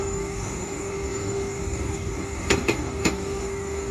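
Steady hum with a faint hiss: the idle noise of a powered STK4191 stereo amplifier through its speakers, with no audio yet playing while Bluetooth pairs. There are three short clicks about three seconds in.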